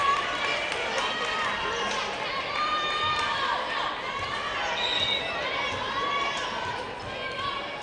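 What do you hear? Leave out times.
Volleyball match in a gym hall: players and spectators calling out and cheering, with the ball being bounced and struck.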